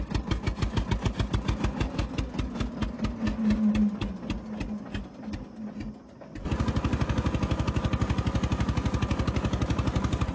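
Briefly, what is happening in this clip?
Eicher 242 tractor's two-cylinder air-cooled diesel engine running under load as it drives through mud, with a strong, even, pulsing beat.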